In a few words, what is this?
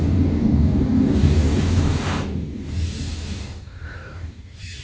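paper towel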